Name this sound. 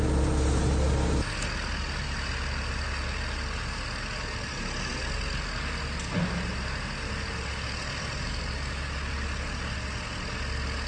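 motor grader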